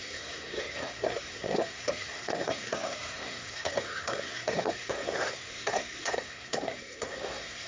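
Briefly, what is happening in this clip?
Metal slotted spatula scraping and knocking against a steel kadai as onions and green chillies fry in oil, over a steady sizzle.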